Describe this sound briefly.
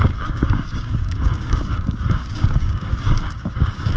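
Snowshoes crunching and shuffling through deep snow, uneven steps with no clear rhythm, over wind buffeting the microphone with a steady low rumble.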